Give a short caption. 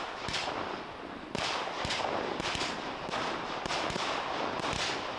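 Professional fireworks display.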